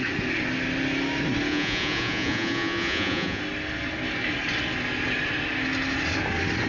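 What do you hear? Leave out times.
Ford Explorer Sport's twin-turbo EcoBoost V6, heard from inside the cabin as the SUV pulls away and creeps along at low speed.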